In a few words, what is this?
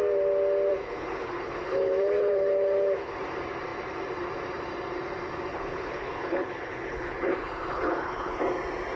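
model train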